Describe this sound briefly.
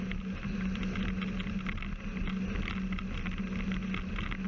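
Jet ski engine running at a steady cruising speed, one unchanging engine tone under a constant rushing noise, heard from the craft itself as it crosses choppy water.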